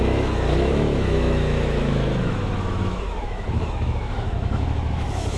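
Suzuki motorcycle engine at walking pace. In the first couple of seconds the throttle is opened and eased, so the pitch rises and falls, then the engine runs steadily at a low pitch.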